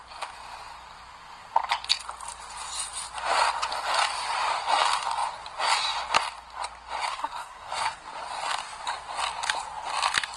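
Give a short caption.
Close-miked chewing of a mouthful of black sesame seeds: a dense, fast crackle of tiny crunches.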